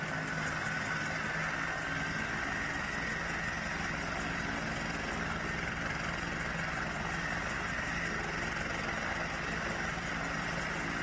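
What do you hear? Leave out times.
Helicopter running on the ground with its rotor turning.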